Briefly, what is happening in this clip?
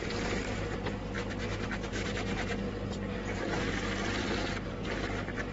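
Shaving brush swishing lather in a cup of Tabac shaving soap and brushing it onto five-day stubble: a faint, steady scratchy rustle.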